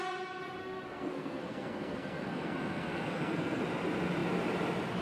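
Metro train horn sounding for about a second, followed by the steady rushing noise of the train running alongside the platform.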